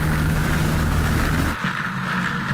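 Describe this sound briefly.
Battery-powered toy train running on plastic track, its small motor making a faint, steady sound.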